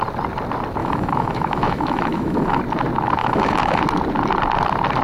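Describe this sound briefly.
Bicycle rolling over a rough offroad forest trail: tyres on loose ground, with a steady run of small knocks and rattles from the bike going over bumps, and wind noise on the microphone.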